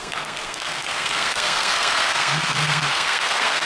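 A large audience applauding, faint, swelling over the first couple of seconds and then holding steady.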